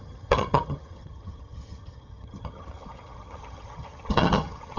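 A glass pot lid clinks against a steel stockpot twice about half a second in, and there is another short clatter of lid and pot a little after four seconds in. A pot of soup bubbles at the boil in between.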